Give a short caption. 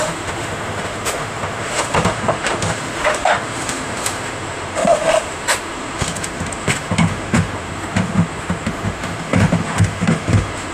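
Hard plastic parts of a juice extractor-blender being handled and fitted: irregular clicks, knocks and rattles as juicer pieces are taken off and the blender jug is set onto the motor base.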